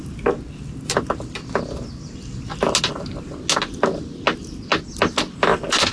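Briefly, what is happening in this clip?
Scattered knocks and bumps on a kayak's hull, with water sloshing around the boat.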